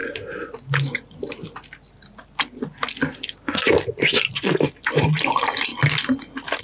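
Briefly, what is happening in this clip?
Close-miked eating of buttered boiled seafood: blue crab shells cracked and pulled apart by hand, with wet squishing, crunching and chewing. Many clicks and crackles follow one another throughout.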